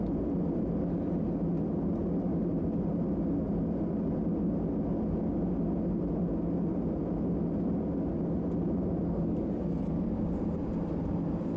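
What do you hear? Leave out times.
Steady cabin noise of an Airbus A319 taxiing after landing: its jet engines run at low thrust under a constant dull rumble, heard from inside the passenger cabin.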